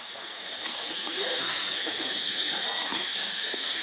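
Steady high-pitched drone of forest insects, with a short sharp click right at the start.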